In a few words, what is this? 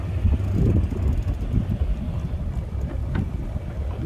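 vehicle motor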